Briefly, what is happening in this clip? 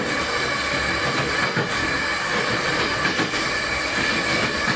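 Tokyo Metro Series 05 electric train running.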